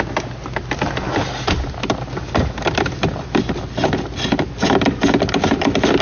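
Hand screwdriver turning a screw into the plastic dash trim of a C5 Corvette: a string of short, irregular clicks and scrapes, coming thicker near the end.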